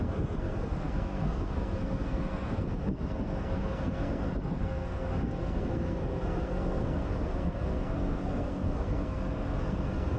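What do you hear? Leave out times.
Suzuki Burgman 200 scooter's single-cylinder engine running steadily while riding, with wind rushing over the handlebar-mounted microphone.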